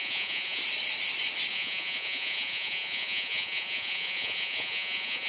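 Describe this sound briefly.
Cicadas buzzing steadily in a high, shimmering drone that does not let up.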